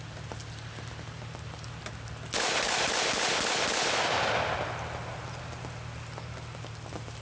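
.357 Magnum double-action revolver fired six times in quick succession, starting about two and a half seconds in, the shots running together within about a second and a half and followed by a short trailing echo.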